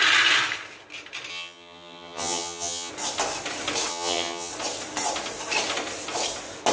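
Metal spatula scraping and stirring black sesame seeds as they dry-roast in an aluminium pan, in a run of short repeated strokes. There is a louder clatter just after the start and a sharp click about six and a half seconds in.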